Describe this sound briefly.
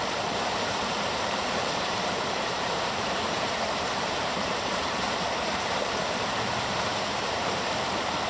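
River water rushing over rocks through a shallow riffle: a steady, unbroken rush.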